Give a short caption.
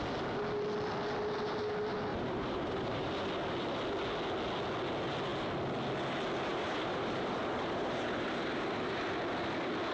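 KC-135R Stratotanker's CFM F108 turbofan engines running at taxi power: a steady jet noise with a thin, high whine over it.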